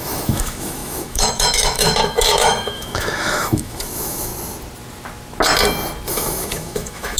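Steel brake-rotor bolts clinking against the rotor and wheel hub as they are set in their holes and started by hand. There is a run of quick metallic clicks about one and a half seconds in, another about five and a half seconds in, and a couple of single clinks near the end.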